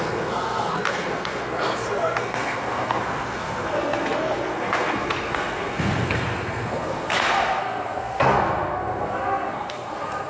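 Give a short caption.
Ice hockey rink during play: indistinct spectator voices under a series of sharp knocks and cracks from sticks, puck and boards.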